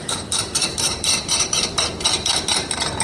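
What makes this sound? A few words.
ratchet wrench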